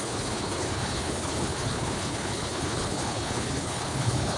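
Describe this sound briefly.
Airliner engines heard across open fields as it rolls down the runway.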